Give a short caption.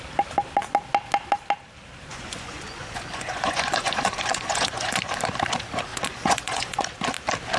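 Wooden pestle pounding in a wooden mortar.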